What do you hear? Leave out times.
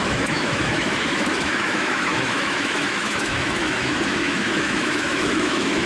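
Ride-on miniature train hauled by a BR class 37 replica locomotive running steadily along the track, its wheels rolling on the rails with a continuous rumble.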